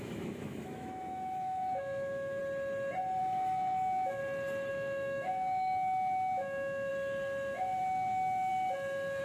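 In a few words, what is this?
level crossing alarm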